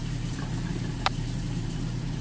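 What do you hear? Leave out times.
A metal spoon scraping and tapping against a metal muffin tin as thick batter is spooned into the cups: a few sharp clicks over a steady background hiss.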